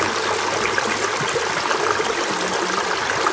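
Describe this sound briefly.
Shallow rocky creek running steadily, water splashing and gurgling over stones down a small step.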